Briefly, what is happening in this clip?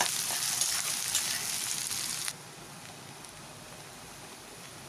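Finely chopped onions and cumin seeds sizzling in hot oil in a kadhai, being fried toward golden brown, with a metal spatula stirring them.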